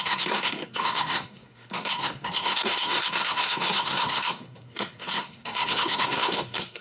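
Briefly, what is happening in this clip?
An old hacksaw blade in a homemade wooden bow-saw frame sawing back and forth through steel bar, a fast run of rasping strokes with several brief pauses. The blade is dull and missing teeth, so it cuts slowly and the saw jumps around in the cut.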